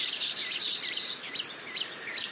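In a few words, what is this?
weaver bird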